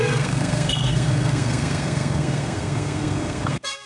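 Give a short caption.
Road traffic: a steady rumble of passing cars and motorcycles.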